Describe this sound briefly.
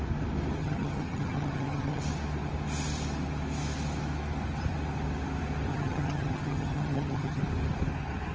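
Fire truck engine running steadily with a low drone.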